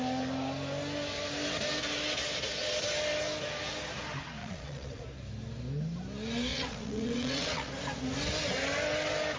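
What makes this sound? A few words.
car engine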